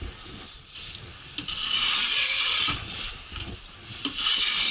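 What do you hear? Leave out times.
About five long, rhythmic scraping strokes of hand work on wood.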